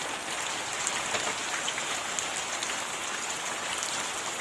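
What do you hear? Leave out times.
Steady rain falling.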